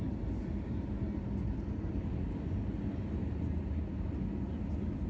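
Steady low cabin rumble inside an Airbus A320-200, engine and airflow noise, with a faint steady hum beneath it.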